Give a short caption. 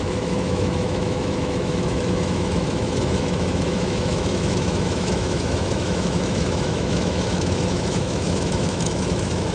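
Kubota DC-105X rice combine harvester's diesel engine running steadily under load as it cuts lodged rice, a constant drone with a steady hum.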